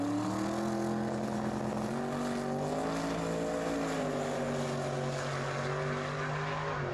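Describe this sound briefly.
A 1955 Chevrolet drag car's engine at full throttle, launching and accelerating away down the drag strip.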